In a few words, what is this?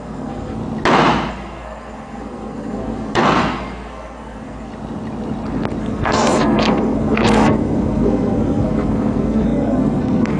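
revolver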